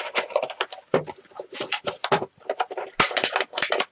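Rubber bands being stretched and snapped around a folded kraft-cardboard box, with a rapid, irregular run of clicks, taps and rustles as the cardboard is handled.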